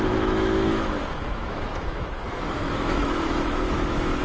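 Aprilia RS 125's single-cylinder four-stroke engine running under way at a steady pitch, dropping away about a second in and coming back about three seconds in. Wind rumble on the microphone throughout.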